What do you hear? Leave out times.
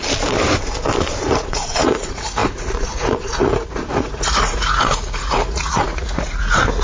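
Crushed ice being bitten and chewed.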